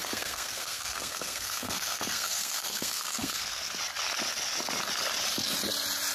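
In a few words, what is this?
toy motor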